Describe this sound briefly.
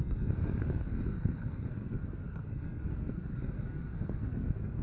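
Heavy wind noise on the microphone over a Honda CB500's parallel-twin engine running at speed on track.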